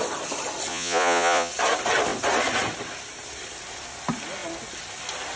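Water from a garden hose spraying onto wet concrete with a steady hiss, with louder splashing and rubbing between about a half and two and a half seconds in as hands stir small fish in a plastic basin. A single sharp click about four seconds in.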